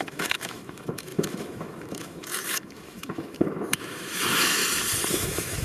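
Crinkly handling noises and scattered clicks, then a click and a steady hiss about four seconds in, lasting about a second and a half: a jet-flame gas lighter lighting the fuse of a fireworks cake, which catches and sparks.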